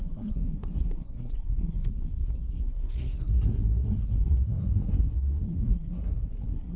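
Iveco Crossway LE 12 city bus heard from inside the passenger cabin while driving: a steady low engine and road rumble that swells a little about three and a half seconds in. There is a short hiss about two and a half seconds in and light clicks and rattles throughout.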